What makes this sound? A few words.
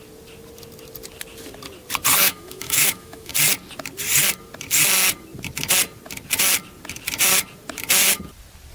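cordless driver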